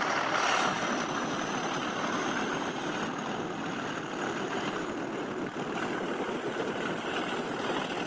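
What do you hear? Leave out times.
A pair of class 37 diesel locomotives, English Electric V12 engines, working hard at the head of the train and heard from the coaches behind, mixed with rushing air and wheel noise.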